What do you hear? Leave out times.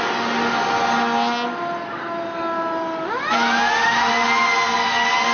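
Fire engine air horns blasting in short repeated bursts.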